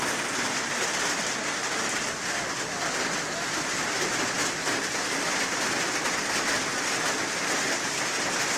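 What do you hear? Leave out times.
Torrential rain pouring down onto pavement in a loud, steady hiss.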